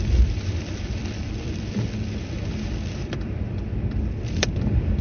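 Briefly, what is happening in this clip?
Inside the cabin of a Toyota Celsior (UCF31) driving on a wet road in rain: a steady low road rumble with tyre hiss on the wet surface.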